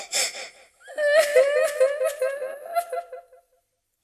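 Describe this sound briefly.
A little girl crying and weeping: wavering, high sobbing cries in short bouts, broken by sharp gasping breaths.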